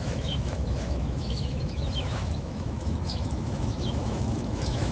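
Footsteps over a steady low rumble, with a few faint scattered ticks.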